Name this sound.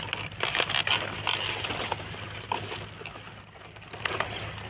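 cauliflower cutting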